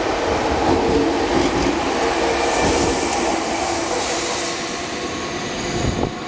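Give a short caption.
Electric commuter trains running through a station.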